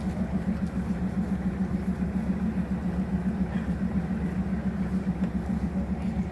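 A diesel engine idling steadily, with a fast, even low pulsing and no change in speed.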